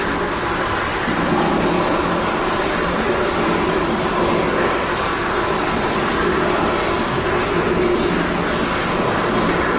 Abbaye de Clairefontaine, Arlon, België - Clairefontaine Crypt
Sound of the source Saint Bernard as heard from the crypt of the abbaye de Clairefontaine.
Arlon, Belgium